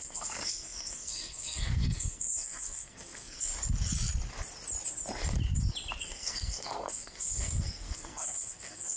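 Small birds chirping high and thin, with a few soft, low thuds of footsteps on the forest floor.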